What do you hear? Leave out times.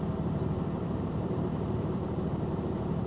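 Vehicle engine idling steadily, heard from inside the cab of the stopped vehicle.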